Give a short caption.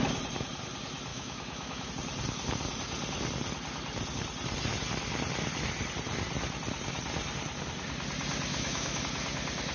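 Stationary engine driving a homemade band sawmill, running steadily with the saw blade going.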